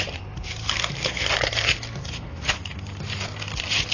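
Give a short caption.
Stiff brown paper unfolded and crumpled by gloved hands: an irregular run of crackling and rustling.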